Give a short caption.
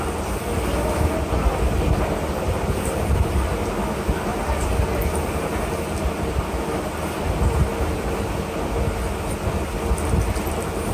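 Steady low rumble with small uneven swells and a faint steady hum; no clear splashing or squelching stands out.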